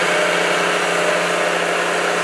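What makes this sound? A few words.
tractor engine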